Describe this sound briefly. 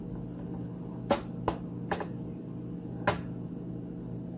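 A ladle stirring thick, boiled-down milk in a steel saucepan, knocking against the pan.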